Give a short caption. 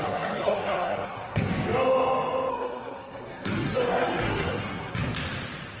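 Indoor basketball game in a large, echoing gym.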